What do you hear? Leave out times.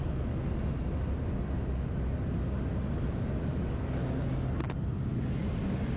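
Steady drone of a small propeller jump plane's engine and propeller, heard from inside the cabin while the plane takes off and climbs.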